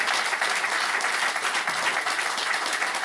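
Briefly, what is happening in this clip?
Audience applauding steadily: dense, even clapping from a roomful of people.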